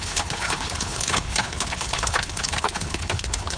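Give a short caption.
Heavy rain pelting a moving car, heard from inside the cabin: irregular sharp ticks of drops striking the windshield and roof over a low rumble of the car on the wet road.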